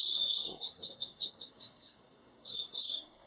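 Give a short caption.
A small songbird singing two quick phrases of high chirping notes.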